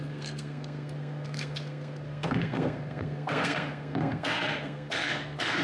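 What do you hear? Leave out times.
Metal parts of a hydraulic tube-flaring tool and its dies clicking and knocking.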